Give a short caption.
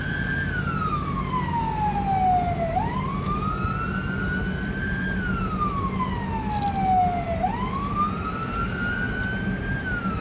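Emergency-vehicle siren on wail, heard from inside the cab of the responding vehicle.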